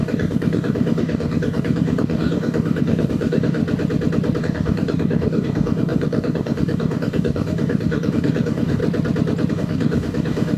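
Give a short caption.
Two-wheel walking tractor's single-cylinder diesel engine running steadily with a fast, even thudding beat as it drags its trailer through deep paddy mud.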